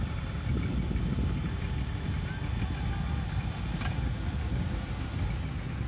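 An engine idling with a low, steady rumble, with one short click about three and a half seconds in.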